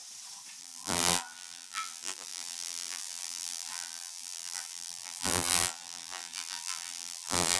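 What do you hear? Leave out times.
Electric arc welding on steel hinge parts: the arc hisses steadily, with frequent sharp crackles and pops.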